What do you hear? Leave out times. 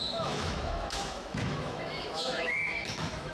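Indoor volleyball game: repeated sharp thumps of the ball and play on the court, mixed with players' voices calling, echoing in a large sports hall.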